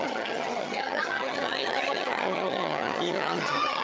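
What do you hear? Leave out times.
Many people talking at once: a steady, loud hubbub of overlapping, indistinct voices.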